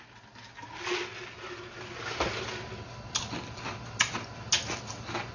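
A man drinking ice water from a glass mug, then setting the mug down with a single dull knock about halfway. After that come about five sharp, spaced crunches of ice being chewed with his mouth closed.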